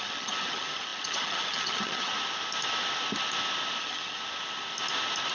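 Scattered sharp clicks of a computer mouse, a few single and some in quick little runs, over a steady hiss with a faint high steady tone.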